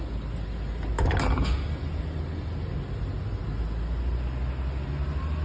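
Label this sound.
door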